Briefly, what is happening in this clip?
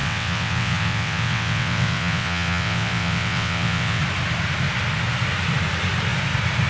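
New Holland CX combine harvester with a Geringhoff corn header running while harvesting maize: a steady mechanical drone that grows slowly louder as the machine comes closer.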